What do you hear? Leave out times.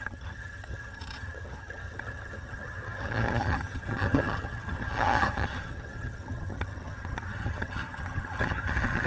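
Wind buffeting an action camera's microphone during a downhill ski run, over the continuous hiss and scrape of skis sliding on packed snow, swelling and fading with the turns.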